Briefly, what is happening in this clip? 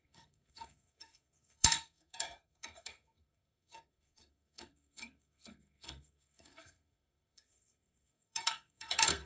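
Twisted iron bar scraping and clinking against the steel pins and plate of a hand bending jig as it is bent into a C-scroll, in scattered knocks and scrapes with short pauses between them.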